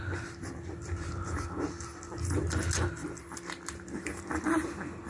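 Puppies suckling at their mother's belly, a run of small irregular wet clicks and smacks from their mouths.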